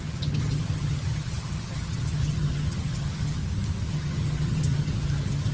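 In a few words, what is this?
thunderstorm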